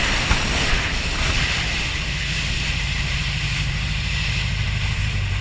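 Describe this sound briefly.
Yamaha jet ski engine running under way, with water rushing past the hull and wind on the microphone.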